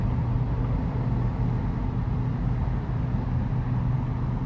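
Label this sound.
diesel engine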